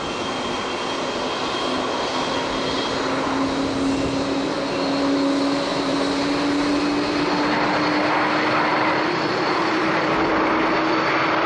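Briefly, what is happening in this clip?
Japan Airlines Boeing 787's GEnx jet engines on final approach and landing, a steady jet noise with a whine that slowly rises in pitch.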